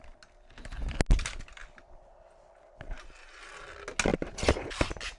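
Knocks, clicks and scraping from handling, with one sharp knock about a second in and a cluster of clicks near the end.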